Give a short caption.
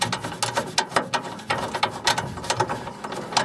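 Hand work on a car's high-mounted brake light mounting inside the trunk lid: dense runs of rapid clicks with metal and plastic scraping and rubbing as it is unfastened.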